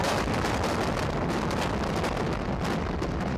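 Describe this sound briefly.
Explosive demolition charges imploding a 20-story tower.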